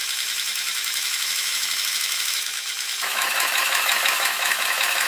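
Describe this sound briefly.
Industrial leather sewing machine stitching a boot upper along its elastic gusset, running steadily with short pauses.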